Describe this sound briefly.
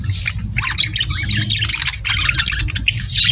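A flock of budgerigars chirping and chattering, many short calls overlapping without a break, over a low background rumble.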